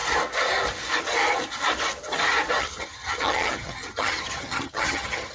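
A cow being milked: streams of milk squirting into a pail in a steady rhythm of about two swishing squirts a second.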